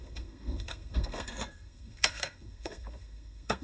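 A handful of sharp, light clicks and taps, spread unevenly, as pens and craft supplies are handled and picked through on the desk to choose a pen.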